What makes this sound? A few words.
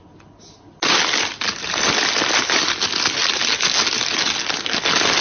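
crinkling material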